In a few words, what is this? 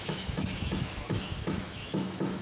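flying fox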